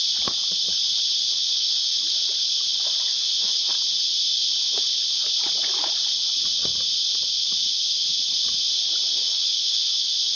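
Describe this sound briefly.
A dense, continuous cicada chorus, a steady high-pitched drone that dominates throughout.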